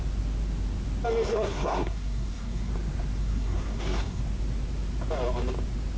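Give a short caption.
A cheap Silvercrest DAB/FM kitchen radio's small speaker giving brief, faint, thin-sounding snatches of broadcast sound as it is tuned across the FM band, struggling to lock onto a station: about four short bursts with near silence between.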